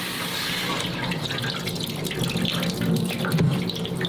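Kitchen tap running into a stainless steel strainer of soaked yellow lentils for a quick rinse, cut off about a second in. Then irregular clicks and rattles as the metal strainer and the wet lentils are shaken and handled over the pot.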